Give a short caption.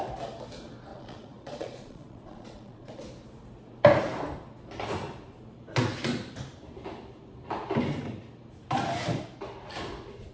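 Dishes and pots clattering and knocking as they are lifted from a dish rack and stacked into kitchen cabinets: about a dozen irregular clanks.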